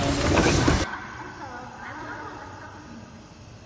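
A loud rushing noise that cuts off abruptly about a second in, leaving a much quieter stretch with faint traces of a voice.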